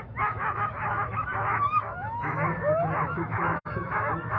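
A team of harnessed sled dogs barking, yipping and whining over one another in quick overlapping cries, eager to run at the start line.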